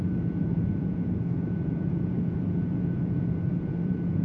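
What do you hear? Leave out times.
Cabin noise inside a Boeing 737-800 in flight at altitude: the steady rush of air and drone of its CFM56-7B turbofan engines, with a low hum and a thin, high, steady tone running through it.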